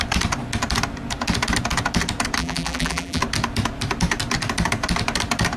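Fast typing on a computer keyboard: a dense, irregular run of key clicks that stops suddenly just before the end.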